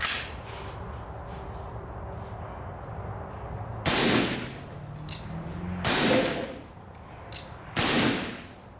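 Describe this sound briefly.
Suppressed AR-15 (Midwest Industries 16-inch rifle with a YHM Turbo K suppressor) firing aimed single shots: one as it starts.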